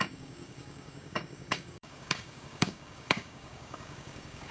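Claw hammer striking bamboo poles: about six sharp, separate blows, roughly half a second to a second apart, then a lighter tap near the end.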